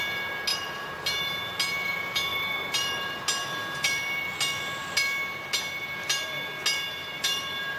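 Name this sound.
train bell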